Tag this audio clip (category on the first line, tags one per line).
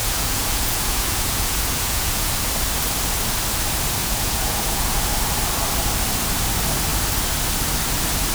Soundscapes > Nature
field-recording
meadow
soundscape
nature
raspberry-pi
alice-holt-forest
natural-soundscape
phenological-recording